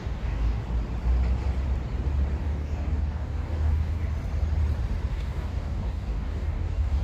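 Outdoor background noise: a steady low rumble with no distinct event in it.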